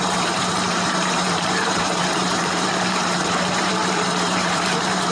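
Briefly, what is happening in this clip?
Tomato-based paella sauce with chicken and seafood simmering in a wide pan on a gas burner: a steady bubbling hiss with a faint low hum underneath.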